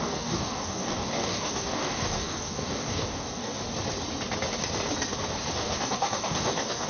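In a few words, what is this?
passenger train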